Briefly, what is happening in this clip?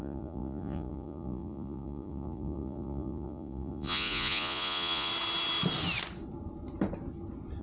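Cordless DeWalt drill boring a small hole through PVC pipe.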